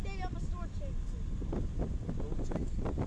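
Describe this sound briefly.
Loud wind buffeting the phone's microphone through an open car window while driving, a steady low rumble with scattered thumps.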